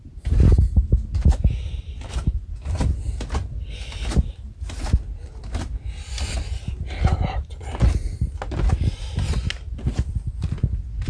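Footsteps walking down wooden outdoor stairs and then crunching along a gravel driveway, at an even walking pace of about two steps a second.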